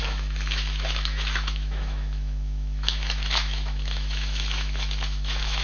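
Plastic packaging pouch crinkling and rustling as hands handle it and work at the rolled canvas inside, easing off briefly about halfway through, over a steady low hum.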